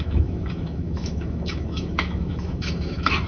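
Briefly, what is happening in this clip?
Close-miked chewing and mouth sounds of a person eating fried catfish and rice, with scattered soft clicks and smacks at an uneven pace.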